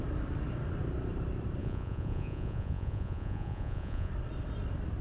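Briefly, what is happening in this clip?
Road traffic heard from a motorcycle riding slowly through a traffic jam: a steady low rumble of engines and road noise.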